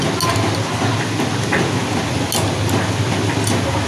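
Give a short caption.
A few sharp clicks.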